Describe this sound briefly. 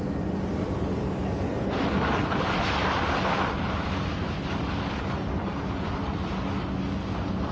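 Steady road and engine rumble of a moving car.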